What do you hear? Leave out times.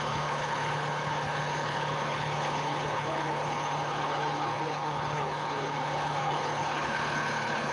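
Bauer Junior II high-pressure breathing-air compressor running steadily with a constant hum, charging an emergency escape breathing device (EEBD) cylinder toward 200 bar.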